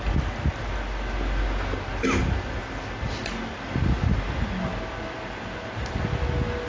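A single short cough about two seconds in, among low thumps and rustles of the phone and clip-on microphone being handled.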